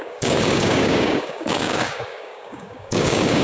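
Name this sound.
fireworks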